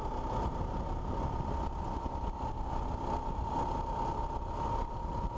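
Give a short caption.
Go-kart's small single-cylinder engine running under throttle, heard from onboard the kart.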